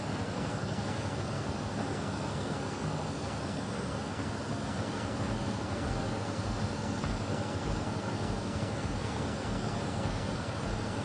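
Steady engine drone and road noise of a moving public bus, heard from inside the bus.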